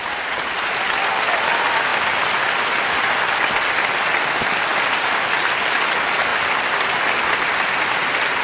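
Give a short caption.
Audience applause.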